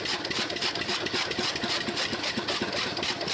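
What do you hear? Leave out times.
A 12 hp single-cylinder stationary diesel engine running a belt-driven chaff cutter with a fast, even beat.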